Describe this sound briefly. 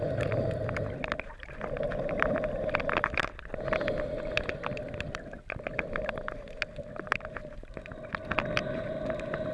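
Underwater sound of a coral reef picked up by a submerged camera.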